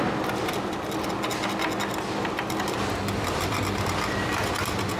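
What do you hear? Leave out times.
Assembly-line workshop noise from amplifier manufacturing: a steady machine hum under many scattered clicks and light knocks of tools and parts.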